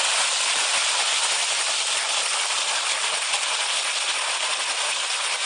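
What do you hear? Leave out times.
Mountain stream and a small waterfall pouring over rocks close to the microphone.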